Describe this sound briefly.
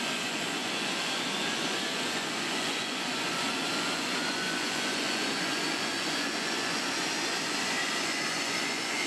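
Boeing 737-200's Pratt & Whitney JT8D turbofan engines running on the ground.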